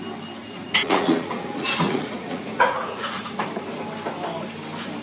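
Tableware clatter: a few sharp clinks of dishes and utensils, about three over a few seconds, over a steady low hum.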